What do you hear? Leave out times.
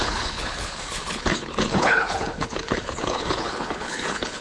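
Cube Stereo Hybrid 140 electric mountain bike ridden fast down a dirt singletrack: tyres on loose dirt and stones with a steady rumble, and the bike rattling and knocking over bumps.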